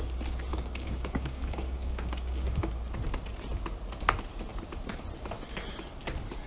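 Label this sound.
footsteps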